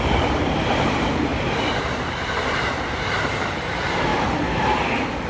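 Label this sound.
train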